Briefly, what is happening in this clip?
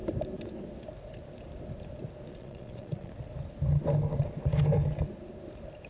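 Underwater ambience picked up by a submerged camera on a shallow coral reef.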